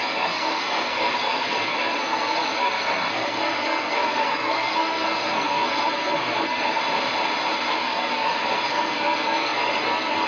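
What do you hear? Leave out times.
Fan flanging machine running, its rollers turning a round sheet-metal fan casing to form the flange: a steady mechanical noise with a constant whine.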